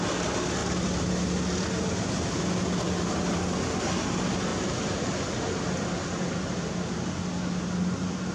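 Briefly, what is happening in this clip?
A motor running steadily, a constant low hum over an even rushing noise.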